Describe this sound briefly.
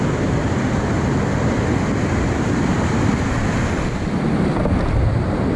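Steady rush of whitewater rapids on a river running at about 500 cfs, heard from a kayak close to the water.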